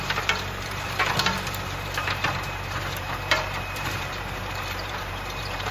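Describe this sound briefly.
LS compact tractor's diesel engine running steadily while pulling a PTO-driven rotary tiller through the soil, with a handful of sharp knocks at irregular intervals.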